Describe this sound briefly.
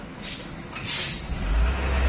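A truck engine running.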